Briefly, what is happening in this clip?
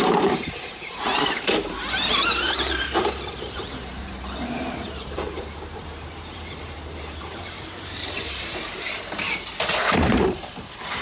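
Two Tamiya electric RC cars with stock brushed 540 motors being driven hard, their motors and gears whining in bursts that rise and fall with the throttle.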